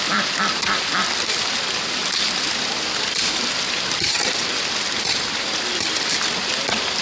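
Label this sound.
hoe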